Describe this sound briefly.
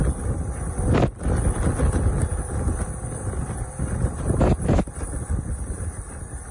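Small motorboat running fast through rough, choppy water, with a steady rumble of wind, engine and hull noise. Heavy thuds come as the hull slams into the waves.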